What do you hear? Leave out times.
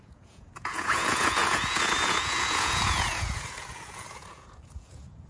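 Ryobi electric pole saw running in about five bursts as its chain cuts through branches, the motor whine falling away each time the trigger is released.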